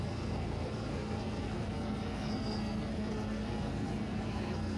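A steady low rumble of a running motor, with a constant hum that grows stronger about a second in.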